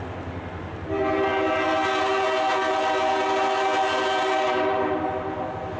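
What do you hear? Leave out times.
EMD GP9 diesel locomotive's air horn sounding the grade-crossing signal, long, long, short, long.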